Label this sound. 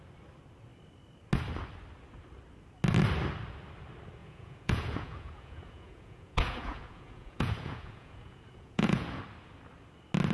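fireworks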